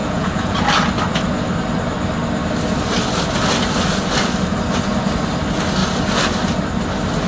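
Woven plastic sack rustling and scrap computer motherboards clicking and clattering as they are packed into it by hand, a few sharp knocks among the rustle, over a steady low hum.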